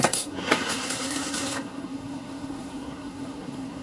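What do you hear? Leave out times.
Steady low hum of a Toyota industrial sewing machine standing ready.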